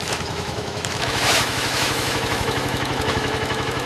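Small farm tractor engine idling steadily. About one and a half seconds in comes a brief rustling hiss of granular fertilizer being poured from a sack.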